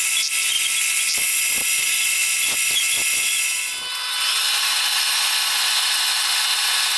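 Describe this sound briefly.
Small benchtop metal lathe running with a steady high whine while it machines a metal wheel axle.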